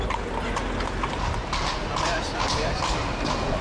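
Hooves of a carriage horse clip-clopping at a steady walk, about four strikes a second, pulling the carriage along a paved street.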